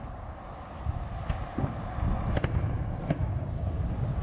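Fireworks going off: about five sharp bangs scattered over four seconds, the last one loudest, over a steady low rumble of background noise.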